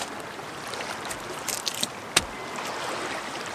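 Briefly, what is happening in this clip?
Wet clay squelching and slapping under bare hands as it is packed over a stone kiln wall.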